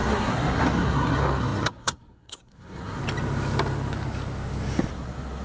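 Steady low rumble with wind-like noise on the microphone, broken a little after one and a half seconds in by a sharp click and a short quiet gap before it resumes. A few lighter clicks come from the motorhome's entry door and steps as someone climbs inside.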